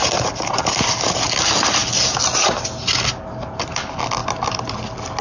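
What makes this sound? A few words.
plastic packaging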